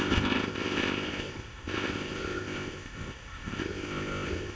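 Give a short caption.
Honda TRX450R sport quad's single-cylinder four-stroke engine under way, its pitch rising and falling as the throttle is opened and closed. Several bursts of hard revving stand out.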